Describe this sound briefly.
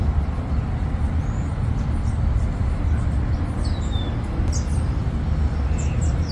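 Outdoor ambience.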